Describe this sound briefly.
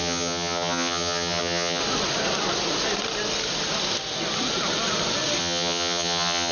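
Steady crackling clatter of small plastic balls rattling and dropping through motorized LEGO Technic ball-moving modules, over background chatter of people.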